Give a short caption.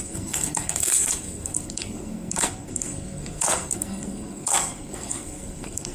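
Glue-based slime being kneaded and squeezed by hand, giving short sharp wet squelches.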